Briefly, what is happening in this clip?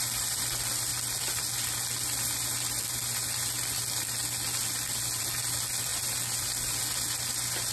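Yellow squash and onions frying in oil in a cast iron skillet: a steady sizzle.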